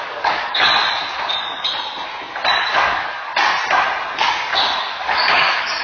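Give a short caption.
Handball rally: a quick, uneven string of about ten sharp smacks as hands hit the rubber ball and the ball strikes the wall and floor, each echoing in the hall.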